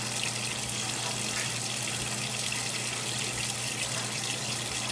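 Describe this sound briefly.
GE WCSR2090D2WW top-load washer filling: a steady stream of water pours from the fill inlet into the tub onto the clothes, with a steady low hum underneath.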